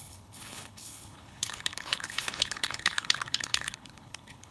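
Aerosol spray-paint can hissing in a few short bursts, then, about one and a half seconds in, the can shaken hard so its mixing ball rattles rapidly for a couple of seconds.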